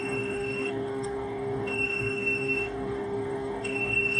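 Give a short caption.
Automatic egg incubator's alarm beeping.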